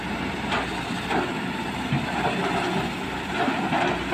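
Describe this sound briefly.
Kobelco hydraulic excavator's diesel engine running as it loads a dump truck, with irregular clanks and rattles of soil and stones dropping from the bucket into the steel truck bed.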